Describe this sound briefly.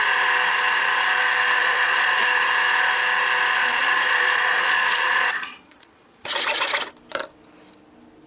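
Drill press: the chuck key clicks as a twist bit is tightened in the chuck.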